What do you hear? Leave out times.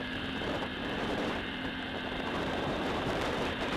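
Can-Am Outlander 500 ATV engine running under throttle while riding.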